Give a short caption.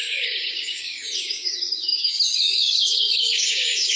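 Background recording of many small birds chirping in a dense chorus.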